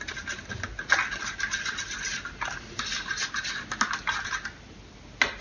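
Spoon stirring yeast and water in a paper cup: quick, faint scraping strokes against the cup that stop about four and a half seconds in, followed by a couple of light clicks.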